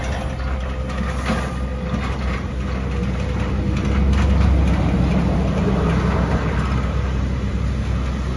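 Genie GS-2032 electric scissor lift driving across pavement: a steady low hum from its drive with a faint thin whine over it, swelling slightly about halfway through.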